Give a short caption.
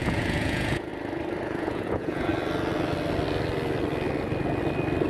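Small dirt bike engines running as they are ridden, the engine note shifting as the throttle changes.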